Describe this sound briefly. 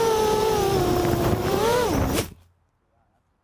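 Mini racing quadcopter's brushless motors (2208 2000 kV) whining in flight as picked up by its onboard camera, the pitch rising and falling gently with the throttle.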